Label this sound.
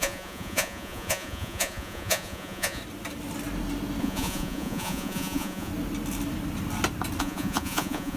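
induction cooktop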